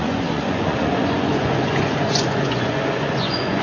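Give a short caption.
Water splashing and trickling in a plastic basin as a baby monkey is washed by hand. A low steady hum runs underneath.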